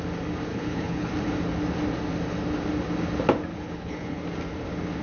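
A steady, low mechanical hum made of several level tones, like a ventilation or fan unit running, with a single sharp click about three and a half seconds in.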